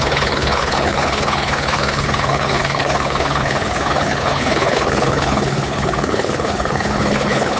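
Helicopter flying in low and coming down to land, its rotor beating steadily.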